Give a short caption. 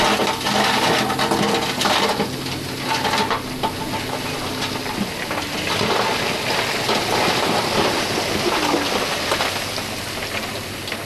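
Rocks clattering and sliding as a dump truck tips its bed, over the steady hum of the truck's running engine.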